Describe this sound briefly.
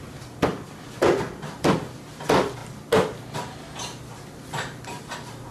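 A baby's hand slapping a plastic high-chair tray.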